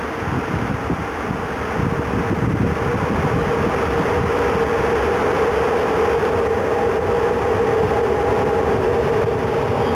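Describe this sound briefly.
Train passing close by: an electric locomotive hauling a string of electric multiple-unit cars.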